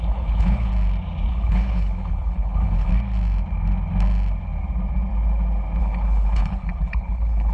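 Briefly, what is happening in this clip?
Honda Shadow cruiser's V-twin engine running under the rider, first at low revs in slow traffic.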